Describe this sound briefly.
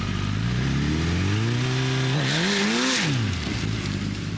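Suzuki Hayabusa drag bike's inline-four engine idling.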